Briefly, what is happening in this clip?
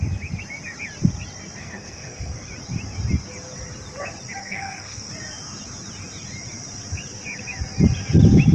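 Rural evening ambience: many small birds chirping over a steady high-pitched drone.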